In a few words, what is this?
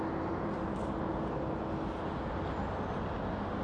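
jet airliner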